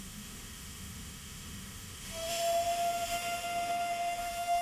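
Steam hissing from a 1922 Henschel narrow-gauge steam locomotive standing at the platform, then a little over two seconds in its steam whistle starts blowing one long steady note over the hiss.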